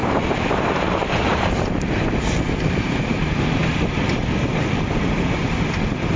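Motorcycle running steadily while riding along a street, with heavy wind rumble on the microphone.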